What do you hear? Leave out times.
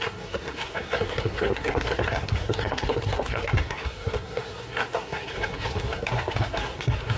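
Wooden spoon stirring thick waffle batter in a plastic tub.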